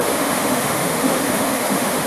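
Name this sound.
stream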